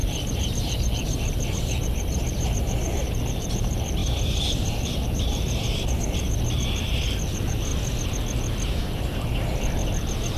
United States Minor Outlying Islands - Bonin petrel soundscape ...
Bonin petrel soundscape ... Sand Island ... Midway Atoll ... bird calls ... bonin petrels ... laysan albatross ... white tern ... black noddy ... open lavaliers on mini tripod ... back ground noise ...